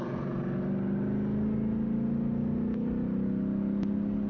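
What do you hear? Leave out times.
Supercharged V8 engines of a Ford Mustang GT and a Dodge Challenger Hellcat running hard side by side in a roll race, heard from inside the Mustang.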